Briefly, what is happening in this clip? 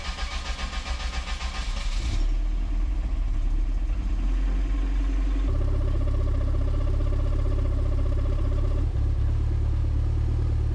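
Lotus Esprit Turbo's freshly rebuilt four-cylinder engine on its first start.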